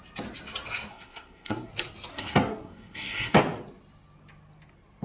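A string of irregular knocks and clunks, about six in all, the loudest two near the middle, over a faint low steady hum.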